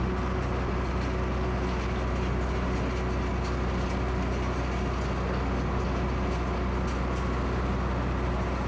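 Heavy machinery running steadily: a tracked excavator's diesel engine and a placer-gold wash plant. Irregular rattling of gravel and rock runs over the drone as the excavator bucket dumps pay gravel into the plant's hopper.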